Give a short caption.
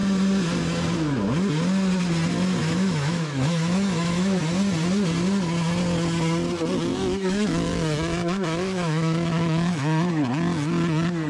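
Dirt bike engines revving hard under load on a steep hill climb.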